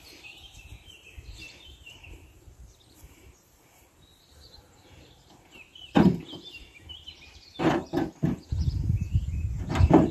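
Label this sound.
wheelbarrow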